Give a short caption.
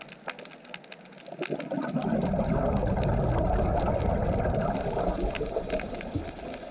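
Underwater water noise.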